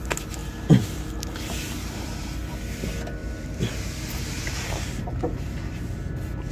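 Steady low hum of a smoke machine's pump running during a vacuum-leak smoke test, with scattered clicks and knocks of handling under the car; the loudest is a sharp knock about half a second in.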